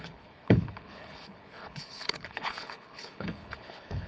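Handling and movement noise from someone moving about in an attic: one louder short thump about three-quarters of a second in, then scattered light clicks, knocks and rustling.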